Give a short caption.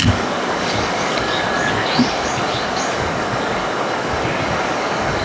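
Small birds chirping here and there with short, rising calls over a faint steady outdoor background.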